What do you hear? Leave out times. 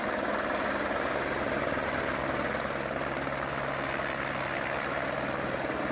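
Eurocopter AS350 AStar single-engine helicopter coming in to land: loud, steady turbine whine and rotor beat through the approach, hover and touchdown.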